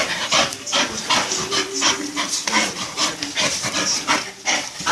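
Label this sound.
dog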